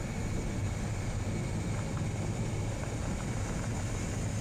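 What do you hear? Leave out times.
Steady rushing of wind on the microphone over the hum and rattle of a mountain bike's knobby tyres rolling on pavement.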